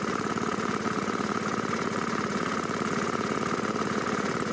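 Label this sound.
diesel engine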